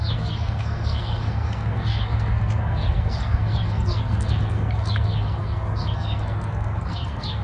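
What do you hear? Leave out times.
Gaited horse moving out under saddle on arena sand.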